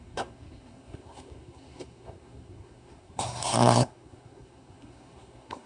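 Microwave oven transformer humming steadily, with scattered faint clicks. A bit over three seconds in, its high-voltage lead arcs into a circuit board with a loud buzzing crackle lasting about half a second.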